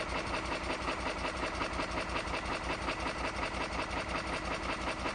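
Lego pneumatic one-cylinder engine, its cylinder ports drilled out to 2 mm, running fast on compressed air: a rapid, even chuffing and clatter with each stroke.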